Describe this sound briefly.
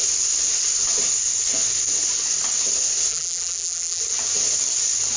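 Chopped tomatoes sizzling in hot oil in a kadhai, a steady loud frying hiss, with light scrapes and knocks of a wooden spatula stirring them.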